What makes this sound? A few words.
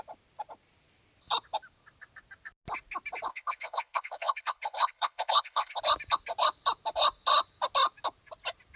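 chukar partridge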